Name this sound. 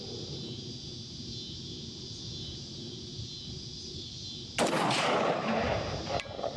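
rifle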